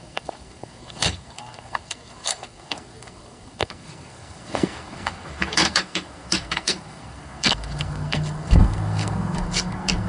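Scattered light clicks and clinks of metal hardware being handled: steel door hinges and brass wood screws. A low steady hum comes in near the end.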